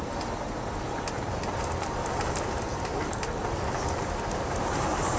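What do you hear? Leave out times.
Steady road noise inside a moving bus at highway speed: a continuous drone of engine and tyres, with frequent sharp clicks and rattles from the cabin.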